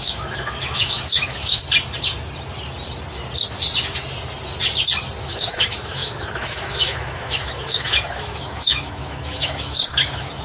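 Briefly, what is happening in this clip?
Small birds chirping.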